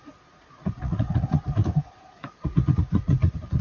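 Computer keyboard typing in two quick runs of keystrokes, with a short pause about two seconds in.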